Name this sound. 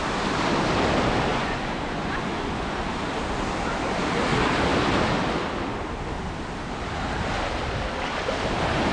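ocean waves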